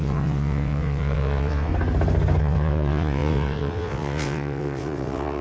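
An engine running with a steady low hum that grows louder to a peak about two and a half seconds in, then fades away.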